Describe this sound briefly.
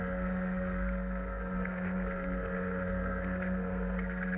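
The engine of a 6.95 m aluminium catamaran fishing boat running on a sea trial, one constant engine note over a low rumble with no change in speed.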